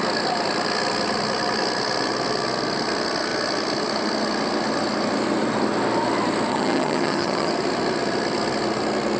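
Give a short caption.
New Holland T7070 tractor's 6.7-litre NEF diesel engine, tuned for extra boost and power, running steadily and loudly through an open exhaust pipe.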